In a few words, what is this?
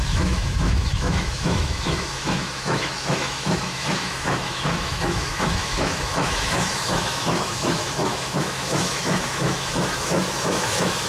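steam locomotive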